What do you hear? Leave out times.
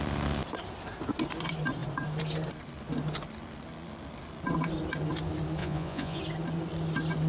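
Metal tongs setting charcoal briquettes on a cast-iron Dutch oven lid.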